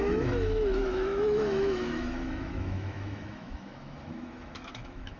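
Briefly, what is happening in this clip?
Inside a moving car.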